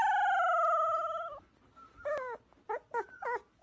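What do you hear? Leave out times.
Shiba Inu puppy whining.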